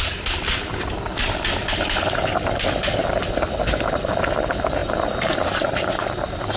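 Sharp knocks and clicks, several a second at times, over a steady background noise that grows stronger about two seconds in.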